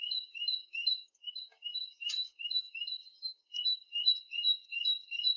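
A tit singing a quick two-note phrase, a high note then a lower one, repeated over and over about three times a second. A single sharp click sounds about halfway through.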